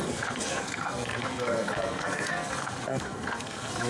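Several voices of players and people around the pitch calling out, with several sharp knocks scattered among them, inside a large indoor football hall.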